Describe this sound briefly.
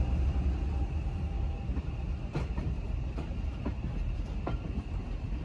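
Two English Electric Class 40 diesel locomotives pulling a train away, heard from an open carriage window.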